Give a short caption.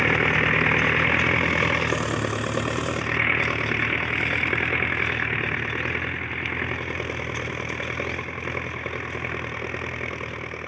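Sonalika DI-750 tractor's diesel engine running steadily under load while pulling a plough. It fades gradually as the tractor moves away.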